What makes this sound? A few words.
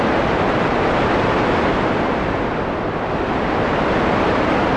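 wind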